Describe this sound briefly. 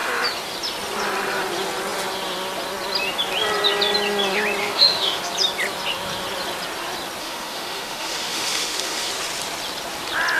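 Bumblebees and honeybees buzzing as they forage among phacelia flowers, the hum swelling and fading as they come and go. Birds chirp in the background.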